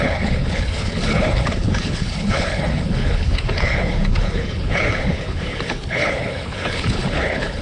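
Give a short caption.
Cyclocross bike being ridden hard over a wet, muddy grass course: a steady low rumble of tyres and wind.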